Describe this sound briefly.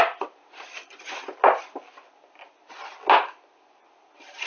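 Plastic model kit being unpacked by hand.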